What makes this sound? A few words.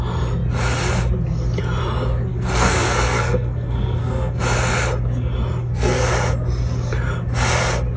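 blowing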